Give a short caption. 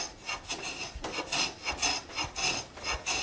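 Harbor Freight No. 33 bench plane cutting end grain in quick, short strokes, each pass a rough scraping rasp of the blade through the wood fibres.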